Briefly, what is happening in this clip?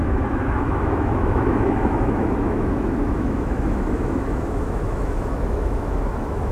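Airbus A330-200F freighter's two Rolls-Royce Trent 700 turbofans at takeoff thrust as it lifts off and climbs out.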